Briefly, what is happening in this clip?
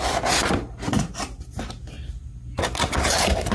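Cardboard and plastic toy packaging being handled and unpacked: irregular rustling, scraping and crinkling, with a few sharp knocks.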